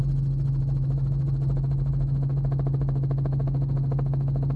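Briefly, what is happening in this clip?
Helicopter in flight, heard from inside the open-door cabin.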